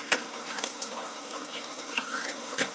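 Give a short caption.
Dishes and utensils clinking and knocking in a stainless steel sink under a running tap.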